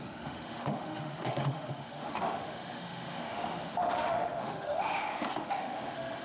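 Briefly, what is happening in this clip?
Irregular knocks and clatter, about six in all, over a steady background noise.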